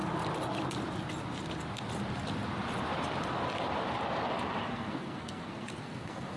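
Road traffic noise: a steady rush of passing vehicles that swells about three and a half seconds in as a car goes by.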